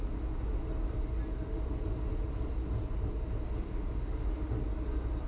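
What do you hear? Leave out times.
HermeLijn low-floor tram running along street track, heard from inside the cab: a steady rumble of wheels and running gear under a constant high whine.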